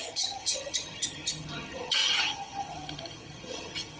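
Metal ladle stirring a boiling tamarind curry (puli kulambu) and scraping and clinking against the sides of a metal pot. A quick run of light clinks comes first, then one louder scrape about two seconds in, then a few fainter taps.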